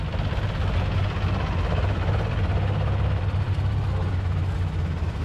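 Boat engine running with a steady low rumble, and a brief sharp noise near the end.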